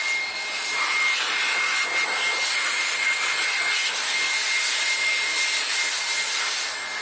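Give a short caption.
Handheld electric air blower switched on, spinning up to a steady high whine over a strong rush of air as it blows dust out of an opened colour laser printer.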